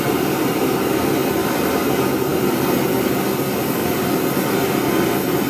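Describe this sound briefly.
Forge running with a steady, even rush while an axe head heats toward hardening temperature.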